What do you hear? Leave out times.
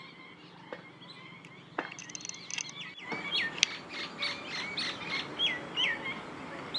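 A flock of black-winged stilts calling: a dense chorus of short, sharp, rapidly repeated notes, many birds overlapping.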